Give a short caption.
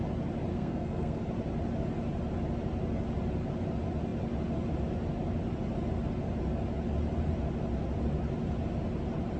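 Steady low rumble of road traffic and running engines, heard from behind a window, with a faint steady hum underneath.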